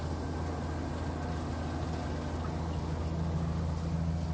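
Tractor-driven Maan thresher threshing soybeans, running steadily: a constant low engine hum under the even rush of the threshing drum and blower.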